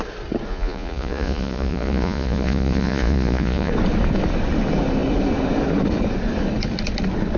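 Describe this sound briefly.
Giant Trance full-suspension mountain bike rolling down a dirt singletrack.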